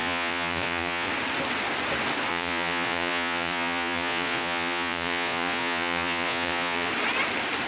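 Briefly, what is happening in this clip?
Heavy rain falling steadily on a corrugated tin roof, with runoff pouring off the roof edge.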